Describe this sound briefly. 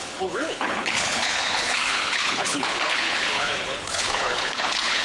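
Ball hockey play on a hardwood gym floor: sticks clacking and the ball knocking on the floor, with players shouting to each other in the echoing hall.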